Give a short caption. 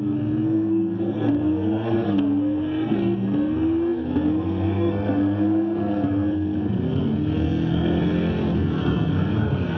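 Several front-wheel-drive stock cars racing at once, their engines revving up and down over one another in repeated rising and falling swells as the drivers accelerate and lift.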